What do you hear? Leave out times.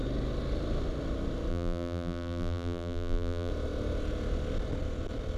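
Honda NC750X's parallel-twin engine running while riding.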